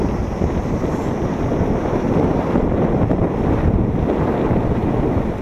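Wind buffeting the microphone of a camera on a moving mountain bike: a loud, steady rushing.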